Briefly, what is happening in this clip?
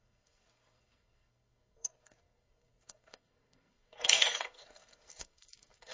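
A parcel's packaging being opened and handled by hand: scattered small clicks and rustles.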